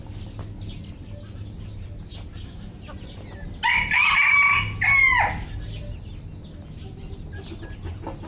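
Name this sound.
rooster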